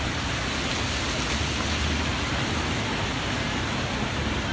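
Steady outdoor ambient rush: an even hiss-like noise with no distinct events.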